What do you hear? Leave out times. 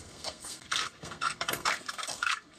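Metal shovel scraping spent charcoal and ash out of a clay tandoor and tipping it into a metal bucket.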